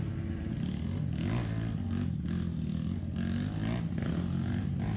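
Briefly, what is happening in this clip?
Off-road dirt bike engine running through the gears, its revs rising and falling with the throttle, with frequent knocks and clatter from rough ground.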